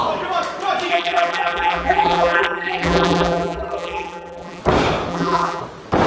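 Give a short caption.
Wrestlers' bodies slamming onto a wrestling ring's mat: about four heavy, booming thuds with a reverberant tail.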